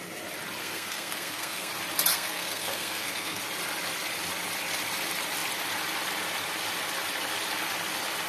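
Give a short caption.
Lamb ribs sizzling in a thick black-pepper sauce in a pan.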